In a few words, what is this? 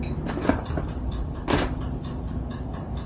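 ticking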